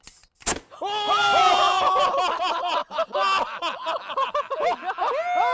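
A homemade solenoid-triggered pneumatic air cannon fires with one sharp bang about a second in. Several people then whoop and cheer loudly, their overlapping shouts lasting about five seconds.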